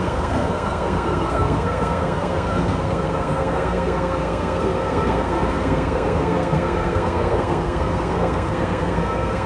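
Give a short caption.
Chichibu Railway electric train running at a steady speed, heard from inside the front car.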